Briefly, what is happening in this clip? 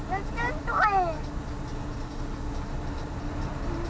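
Steady low rumble inside a stopped taxi's cabin: the engine idling with street traffic outside.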